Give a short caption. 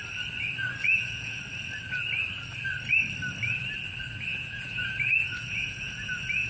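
Chorus of coqui frogs: many overlapping two-note chirps.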